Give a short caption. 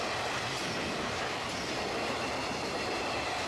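JR Freight EF210 electric locomotive and its long train of container wagons passing close by at speed, a loud steady rush with wheels clattering over the rail joints.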